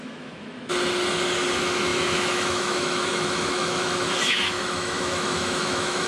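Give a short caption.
A steady motor-driven whir, like a vacuum or blower, with a constant hum tone.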